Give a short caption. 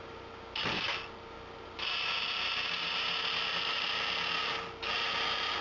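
Small electric gear motors of a homemade azimuth-elevation antenna rotor running in separate bursts as it turns and tilts the antenna.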